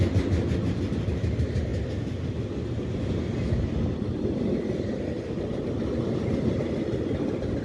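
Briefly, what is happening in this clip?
A long freight train of double-deck car-carrier wagons loaded with new cars rolling past on the rails: a steady, loud rumble of wheels and wagons.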